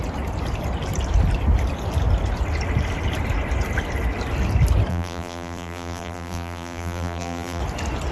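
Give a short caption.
Shallow brook trickling steadily over a gravel bed.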